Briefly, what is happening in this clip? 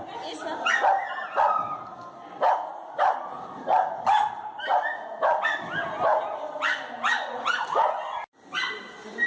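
A large dog barking loudly and over and over, in quick runs of barks that go on almost without a break, close by in a reverberant hall.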